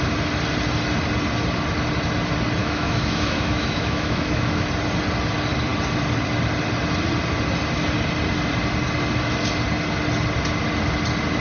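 Steady interior hum of a stationary SMRT CT251 metro train with its doors open at a station platform: ventilation and onboard equipment running evenly, with a steady low tone under it.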